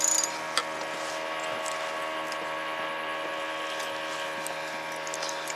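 Outboard motor running steadily at low speed, an even droning hum, with a short rustle of handling right at the start and a single click just under half a second in.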